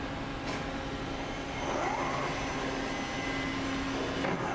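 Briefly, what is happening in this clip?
Mori Seiki MV-45/40 vertical machining center running under power: a loud, steady machine noise with several steady whining tones.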